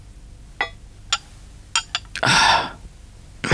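A man sighs heavily twice: a loud breathy exhale about two seconds in and a second one near the end, after a few faint clicks.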